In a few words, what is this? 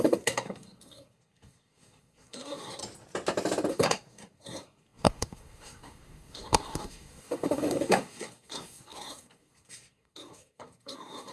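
screw puller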